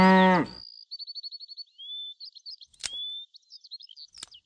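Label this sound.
cow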